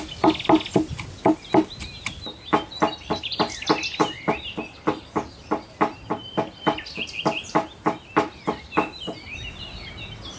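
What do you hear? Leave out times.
Steel cleaver chopping shallots on a wooden chopping block.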